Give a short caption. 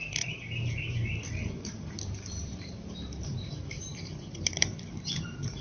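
Cats crunching dry kibble.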